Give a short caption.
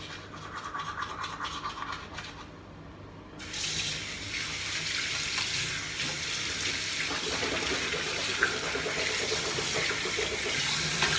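A manual toothbrush scrubbing teeth in short, uneven bouts.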